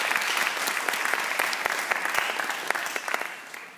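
Audience clapping, a dense patter of many hands that dies away near the end.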